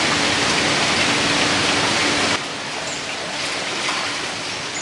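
Steady rain falling on an outdoor swimming pool and the garden around it, a faint even hiss that drops in level about two and a half seconds in.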